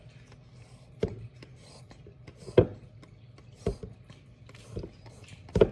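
Plastic bag being squeezed and handled over a drinking glass: faint rustling broken by about five sharp clicks or knocks spread out, the loudest in the middle and near the end.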